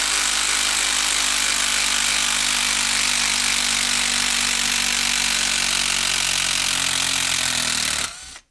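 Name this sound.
impact driver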